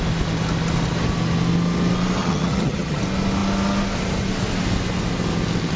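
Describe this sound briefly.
Motorcycle engine running steadily at cruising speed on the open road, with wind rushing over the microphone.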